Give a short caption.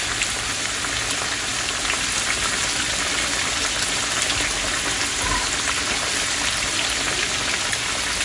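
Kingfish steaks deep-frying in hot oil in a skillet: a steady sizzle with fine crackling.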